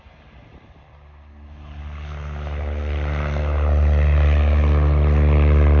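Light single-engine propeller aircraft's piston engine and propeller droning at a steady pitch. It swells from faint to loud over about three seconds, then holds steady.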